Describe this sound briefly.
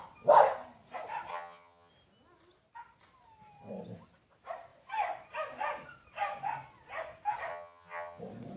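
Dog barking repeatedly.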